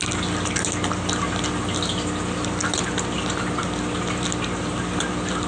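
Cat eating from a bowl: faint, scattered clicks and crunches of chewing, the loudest under half a second in and about a second in, over a steady low hum.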